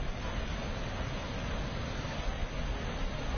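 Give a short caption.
Heavy ocean surf surging and churning against a rocky shore, a steady rush of whitewater, with wind buffeting the microphone.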